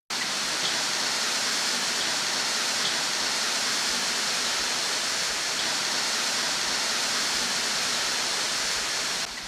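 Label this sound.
noise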